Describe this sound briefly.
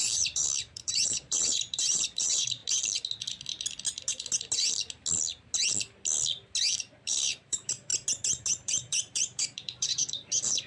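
Recorded swiftlet call sound played loud through a pair of horn tweeters: a continuous, dense, high-pitched chirping and twittering.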